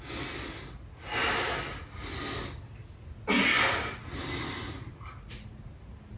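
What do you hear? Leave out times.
A man breathing hard under exertion during a kettlebell exercise.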